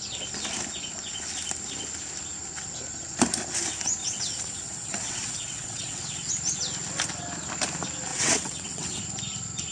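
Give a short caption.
Rustling of weeds and plastic sacks and several sharp knocks as a rusted, mud-caked motorbike is handled and hauled upright out of a rubbish heap. Small birds chirp now and then over a steady high-pitched tone.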